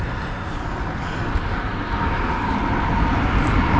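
Road traffic on the bridge: a passing vehicle's engine and tyre noise growing steadily louder as it approaches.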